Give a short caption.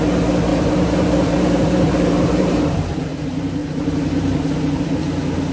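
Engine of heavy equipment running steadily.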